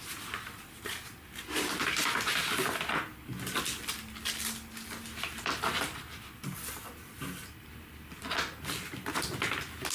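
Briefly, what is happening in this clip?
Paper leaflets and a plastic envelope folder being handled on a wooden desk.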